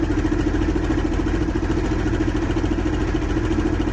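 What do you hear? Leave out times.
Small river boat's engine running steadily, one constant note with no change in speed.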